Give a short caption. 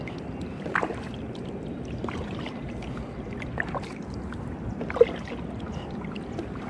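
Kayak paddle strokes through calm water: the double-bladed paddle dipping and pulling, water dripping off the blades, and a few sharp knocks.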